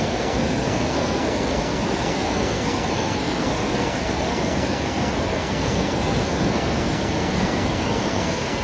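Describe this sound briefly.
Water rushing and churning through the sluices of a canal lock's mitre gates as the lock chamber drains, a steady, unbroken rush of turbulent water.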